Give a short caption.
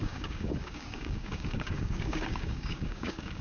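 Mountain bike running down a rough dirt singletrack: tyres rolling over dirt and roots, with many quick knocks and rattles from the bike over bumps, and wind rushing on the microphone.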